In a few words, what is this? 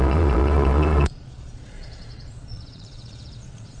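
drone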